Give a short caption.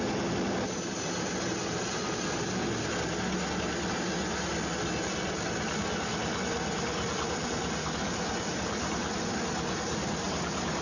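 Powered sawmill saw running and cutting through a hard, chalk-laden teak log.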